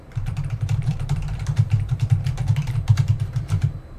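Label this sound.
keyboard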